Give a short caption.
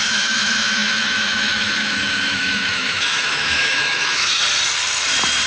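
Matchstick factory machinery running loudly and steadily.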